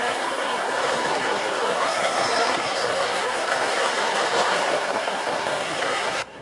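Metra commuter train's bilevel passenger cars rolling past close by: a steady rush of steel wheels on rail with clickety-clack over the joints. The sound cuts off abruptly near the end.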